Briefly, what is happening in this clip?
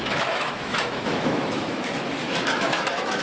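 Car-body stamping line running.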